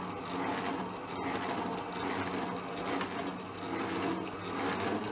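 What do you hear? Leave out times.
Moulinex stand mixer running at low speed, its beater whipping an egg-and-sugar cream in a steel bowl as oil is added.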